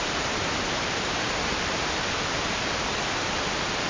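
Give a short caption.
Steady, unchanging hiss of static on an analog TV channel's audio, with no program sound or test tone: the dead air of the channel after its sign-off.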